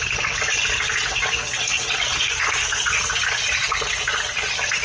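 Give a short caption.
Pieces of fish sizzling in hot oil in a stainless steel wok: a steady hiss with fine crackling throughout.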